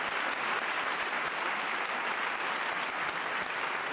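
Large theatre audience applauding a punchline, a dense, steady clatter of many hands clapping.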